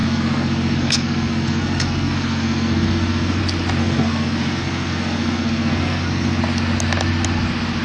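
An engine running steadily at a constant speed, a low even drone, with a few faint sharp clicks about half a second in, about one and a half seconds in and near the end.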